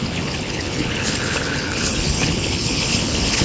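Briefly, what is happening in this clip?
Shallow muddy water in a flooded rice paddy trickling and sloshing lightly, with a few short, sharp splashes.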